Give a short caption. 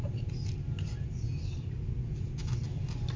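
Metal multimeter probe tips clicking and scraping against the LED chips and aluminium strips of an LED lamp, a few light clicks scattered through, over a steady low hum.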